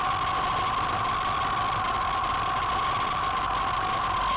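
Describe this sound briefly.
Small motor scooter engine running at a steady pitch while riding.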